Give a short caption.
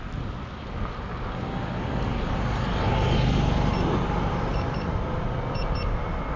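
Riding noise from a Begode A2 electric unicycle: wind on the microphone and tyre rumble over brick paving, with a thin whine that wavers up and down with speed.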